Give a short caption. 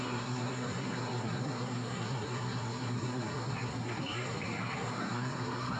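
Insects singing steadily in several high pitches at once.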